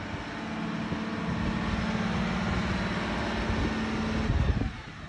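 John Deere 8R-series tractor's diesel engine running close by: a steady, loud drone with a low hum that builds, then drops off sharply about four and a half seconds in.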